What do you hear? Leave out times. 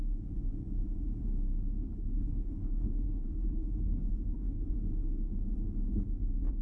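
Steady low rumble of a car driving slowly, tyre and engine noise heard from inside the cabin.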